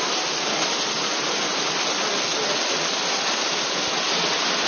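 Very heavy rain pouring down, a steady dense hiss like a waterfall.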